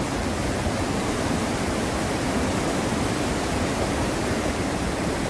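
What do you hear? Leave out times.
Iguazu Falls: a large waterfall's water pouring down in a steady, dense rush.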